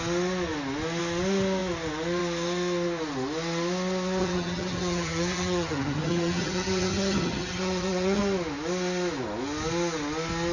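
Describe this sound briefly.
Two-stroke chainsaw cutting into the trunk of a horse chestnut tree, its engine pitch repeatedly dipping and rising as the chain bites into the wood and frees.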